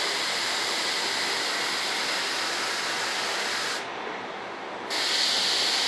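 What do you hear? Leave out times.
Airbrush spraying black paint, its air hissing steadily.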